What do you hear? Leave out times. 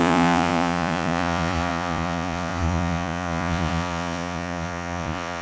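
A Toyota Land Cruiser drives past close by.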